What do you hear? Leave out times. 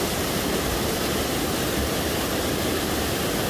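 Small waterfall in a rocky forest stream pouring into a pool, a steady, unbroken rush of water.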